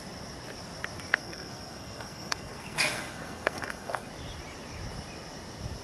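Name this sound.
insect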